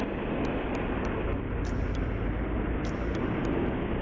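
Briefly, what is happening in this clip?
Motorcycle on the move: a steady rush of wind noise over the microphone mixed with the engine running, heaviest in the low end. Faint clicks are sprinkled through it.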